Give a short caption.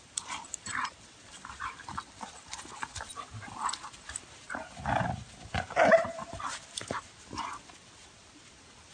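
A Newfoundland and Airedale terriers playing together: scattered short dog noises and scuffles.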